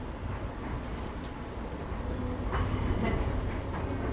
Fremantle Station, Perth, Western Australia - Taking a Train From Fremantle to North Fremantle
Taking the train from Fremantle to North Fremantle. Familiar sounds to the locals.